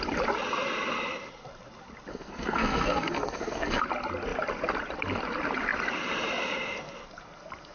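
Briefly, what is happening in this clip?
Scuba diver breathing through an Aqua Lung Titan regulator: an inhale through the regulator.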